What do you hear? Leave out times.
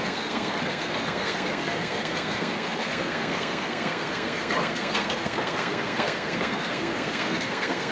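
Hail falling with heavy rain, a loud steady clatter with scattered sharp ticks of hailstones striking hard surfaces.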